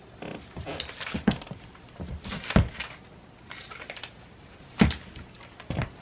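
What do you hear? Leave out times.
Rubber-soled sneakers stepping and shuffling on a hardwood floor: irregular thumps and scuffs with rustling between.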